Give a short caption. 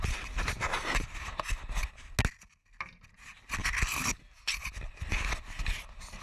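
Clothing fabric rubbing and scraping against the camera and its microphone, loud and rough.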